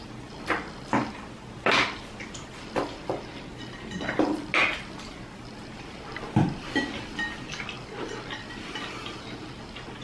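Irregular clinks and taps of cutlery and plates, with the small wet sounds of people eating, as a meal is eaten at a table. The taps are sparse and uneven, a few every second or two, and grow fewer after about seven seconds.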